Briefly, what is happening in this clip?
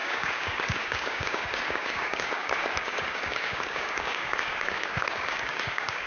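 Audience applauding steadily and fairly faintly, a dense patter of clapping.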